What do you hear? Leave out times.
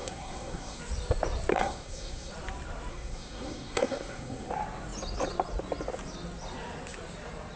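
Plastic toy animal figures being set down in a plastic toy truck bed: a few sharp clicks and taps.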